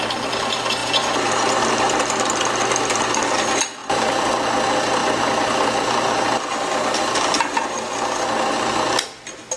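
Drill press running, its twist bit cutting into the wall of a steel EMT conduit with a steady motor hum. The sound drops out briefly about three and a half seconds in and stops about nine seconds in, leaving a few light clicks.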